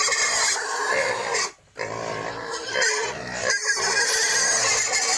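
A pen of young domestic pigs calling all at once, a loud, continuous din with a short break about two seconds in.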